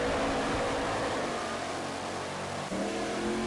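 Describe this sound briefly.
Car engine accelerating on the road.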